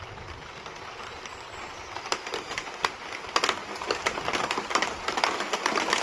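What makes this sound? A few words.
rain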